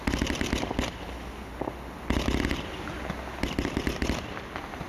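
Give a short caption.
A 49-shot silver strobe horsetail firework cake firing in volleys.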